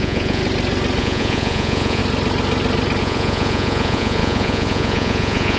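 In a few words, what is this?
tractor engine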